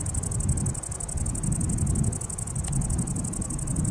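An insect, a cricket or grasshopper type, stridulating nearby in a rapid, evenly pulsed high buzz, over a steady low rumble.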